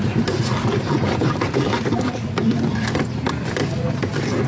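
A run of irregular light clicks and knocks over steady low background noise, with a sharper knock near the end.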